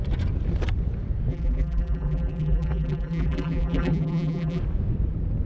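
Steady wind buffeting the microphone over water lapping at a fishing kayak, with a few short splashes about half a second in and again around three and a half seconds in.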